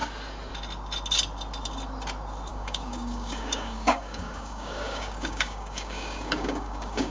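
Steel nuts clicking and tapping against the rear axle U-bolts and spring plate as they are started by hand on the U-bolt threads, in scattered light metallic ticks with an occasional brief ring.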